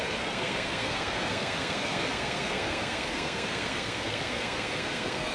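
Steady rushing noise of sea surf washing over a shallow, gently sloping beach.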